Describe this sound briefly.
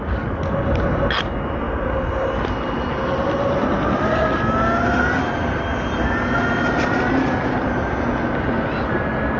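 Whine of several electric motors from e-bikes and electric skateboards riding together, the pitches drifting up and down with speed, over a steady wind and tyre rumble.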